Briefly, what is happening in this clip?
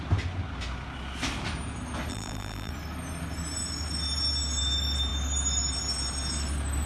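Peterbilt automated side-loader garbage truck's diesel engine running as it drives slowly up to the bins, with short air-brake hisses now and then.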